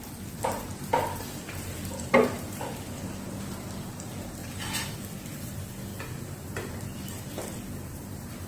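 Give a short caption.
Metal slotted turner and tongs clinking and scraping against a stainless steel frying pan as spaghetti is lifted out and served into a ceramic bowl. Several separate sharp clinks.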